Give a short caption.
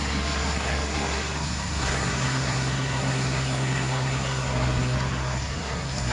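Bulldozer's diesel engine running steadily at work.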